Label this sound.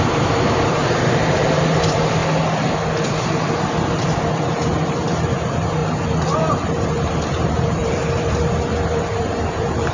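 road traffic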